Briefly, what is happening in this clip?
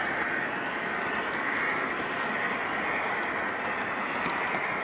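Three-rail O scale model train running along its track.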